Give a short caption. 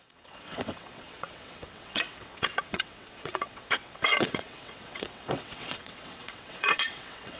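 Hands handling camp gear and packing a canvas rucksack: a string of sharp metal clicks and clinks over rustling fabric.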